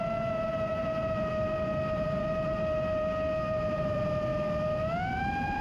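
Nazgul Evoque F5 five-inch FPV quadcopter's brushless motors and propellers whining at a steady pitch over a rush of air, the whine rising sharply about five seconds in as the throttle is pushed up.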